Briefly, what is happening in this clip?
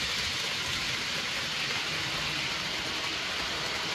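HO scale model trains running on the layout.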